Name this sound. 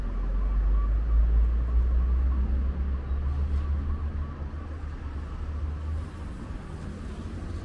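siren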